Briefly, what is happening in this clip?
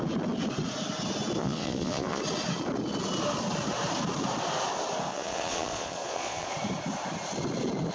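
Jet engines of an Airbus A320-family airliner landing and rolling out.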